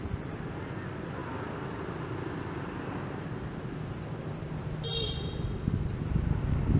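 Outdoor ambience: a steady background hiss, with a short horn-like toot about five seconds in. Gusts of wind then rumble on the microphone near the end.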